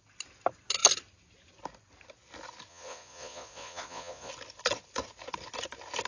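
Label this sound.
whisk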